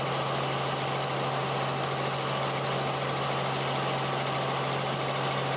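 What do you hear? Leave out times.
Small helicopter in flight, heard from inside the cabin: a steady drone of engine and rotor with a strong low hum and two steady higher tones over an even rushing noise.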